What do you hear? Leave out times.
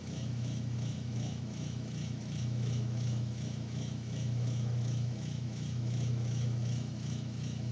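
Whirlpool top-load washing machine's motor humming steadily.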